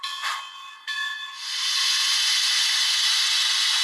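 Steam locomotive sound from the Tsunami DCC sound decoder in an HO scale New York Central 4-6-2 Pacific, heard through the model's small speaker: the locomotive bell rings twice, a short hiss falls between the two strikes, and from about a second and a half in a long, loud steam hiss follows.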